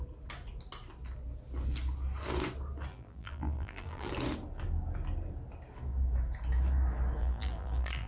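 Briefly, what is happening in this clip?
A person eating instant noodles up close: wet chewing and mouth smacks, with several short slurps of noodles in between.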